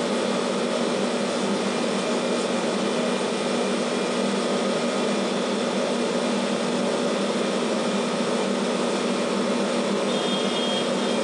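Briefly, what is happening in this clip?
Steady background hiss with a faint low hum, even and unchanging, with no distinct sounds standing out.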